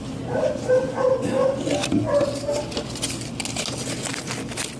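A wavering, whimpering voice for about two seconds, starting just after the start, then a few light clicks.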